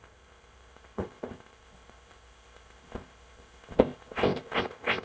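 Clothes being scrubbed on a washboard in a wooden washtub: a few scattered knocks, then quick rhythmic rubbing strokes from about four seconds in, over a faint steady hiss and low hum.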